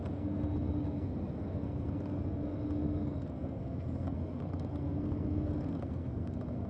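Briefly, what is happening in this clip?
The Detroit Diesel Series 60 inline-six of an MCI D4000 coach, heard from the rear of the bus while it drives.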